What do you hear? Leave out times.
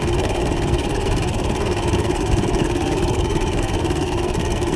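Steady mechanical running noise with a constant hum, unchanging throughout.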